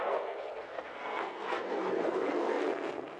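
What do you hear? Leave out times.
F-14 Tomcat's twin jet engines during a low pass.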